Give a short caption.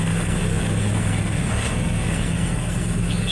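Steady low machine hum.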